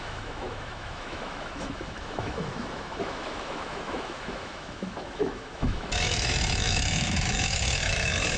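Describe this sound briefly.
Toyota HiLux ute running as it hauls a boat trailer out of shallow sea water onto sand.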